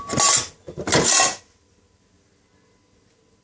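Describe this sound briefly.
Great Northern Little Bambino popcorn machine's stainless steel kettle being tipped and rattled by hand, metal clattering with popcorn spilling out and a squeak coming and going. Later, quieter rustling and knocks as the plastic popcorn tray is handled.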